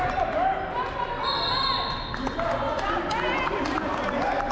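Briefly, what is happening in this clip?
A basketball bouncing repeatedly on a hardwood gym floor during play, with short high squeaks of sneakers on the floor and players' voices.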